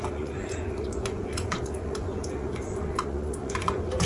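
Thick, flour-thickened barley drink pouring from a saucepan through a wire-mesh strainer, a quiet steady pour with scattered small ticks and drips over a faint steady hum.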